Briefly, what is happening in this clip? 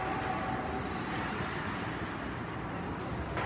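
Steady noise of an ice hockey rink during play.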